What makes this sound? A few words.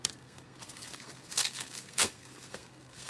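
bubble wrap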